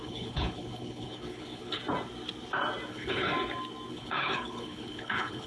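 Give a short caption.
Steady low room hum.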